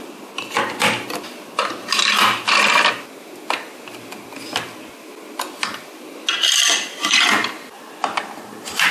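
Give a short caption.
Large plastic building blocks being handled and pressed together: irregular plastic clicks and clacks, some in quick clusters, with short pauses between.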